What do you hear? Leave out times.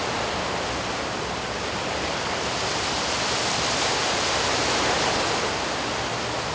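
Small waves breaking and washing up on a sandy beach.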